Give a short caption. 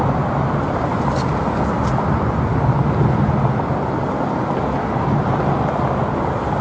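Jet engines of a Boeing 737 airliner on its landing rollout.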